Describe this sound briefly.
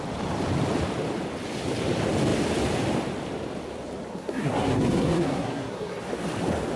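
Surf.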